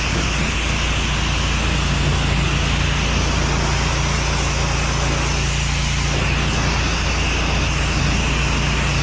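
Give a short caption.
An 8 gpm pressure washer spraying steadily from a long wand: a continuous high-pressure water hiss striking the deck lattice and vinyl siding, with the machine's steady hum underneath.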